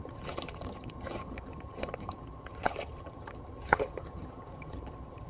Sound effects > Natural elements and explosions
A taco squishie. Also useful for Liquid & Mud.